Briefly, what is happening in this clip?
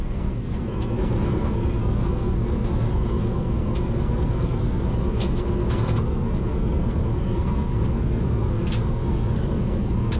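PHA-20 diesel-electric locomotive engine running steadily.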